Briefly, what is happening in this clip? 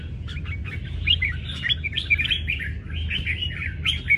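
Red-whiskered bulbul singing.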